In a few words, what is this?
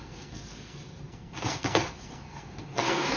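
cardboard box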